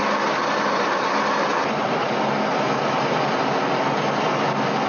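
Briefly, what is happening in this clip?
Howo crane truck's engine running with the hydraulic pump driving the rear outrigger landing legs as they extend down to the ground: a steady low hum.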